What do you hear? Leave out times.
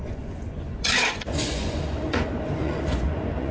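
Kitchen knife knocking and clattering on a cutting board while tofu is cut and wrapped, with paper towels rustling.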